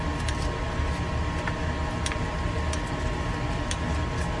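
Scattered light clicks of small metal parts inside a Penn 105C spinning reel's gearbox as the arm is twisted into place on the main gear, over a steady low hum.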